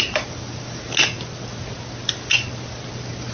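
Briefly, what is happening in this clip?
Carving knife cutting chips from a small piece of wood being whittled: about seven short, sharp clicks at irregular intervals as the blade pops through the grain.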